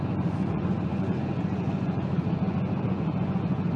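Leopard 2 tank's V12 diesel engine idling with a steady low hum.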